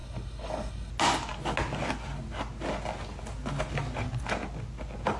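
Small plastic and cardboard toy packaging being handled and opened by hand: soft rustling and small clicks, with one sharp snap about a second in and a smaller one shortly after.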